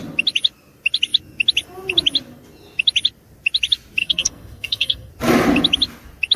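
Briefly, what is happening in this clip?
European goldfinch singing.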